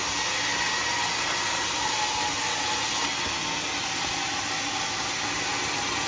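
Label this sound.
sawmill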